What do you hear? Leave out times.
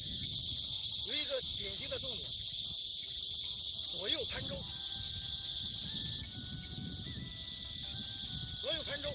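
A loud, steady, high-pitched insect hiss, with a person's voice rising and falling beneath it several times.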